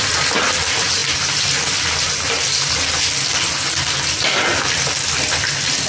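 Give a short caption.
Food sizzling in hot oil in a pan and being stirred, with scraping clicks through a steady hiss.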